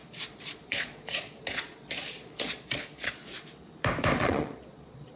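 Wooden spoon stirring a gritty sugar, cocoa and olive oil scrub in a bowl: a run of short rasping scrapes, about two a second, with a louder stroke about four seconds in, after which the stirring stops.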